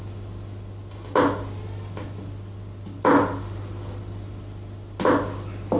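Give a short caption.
Chef's knife chopping garlic on a wooden cutting board.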